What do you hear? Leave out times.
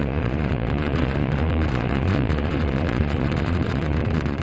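Shinkansen running at speed through a tunnel, heard from inside the passenger car: a steady, loud rumble and rushing roar.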